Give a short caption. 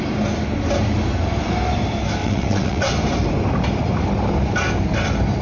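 Heavy diesel engines of a Komatsu HD465 rigid dump truck and PC1250 excavator running steadily, with a few knocks.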